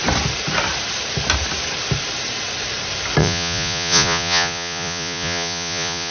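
Shredded cabbage, green beans and carrot sizzling in a frying pan while being stirred and tossed with a spatula, with scraping strokes and two sharp knocks of the spatula on the pan about three and a half and four and a half seconds in.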